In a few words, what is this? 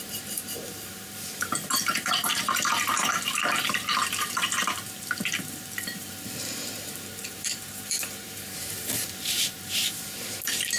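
brush rinsing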